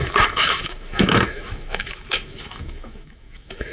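Clear plastic packaging being handled and pried apart by hand: a sharp plastic click about a third of a second in, rustling crinkles, another click a little after two seconds and a few faint clicks near the end.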